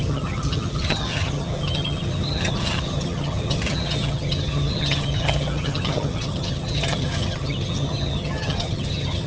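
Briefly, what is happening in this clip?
A knife chopping green chillies on a wooden board in short, uneven taps, while birds chirp repeatedly in the background.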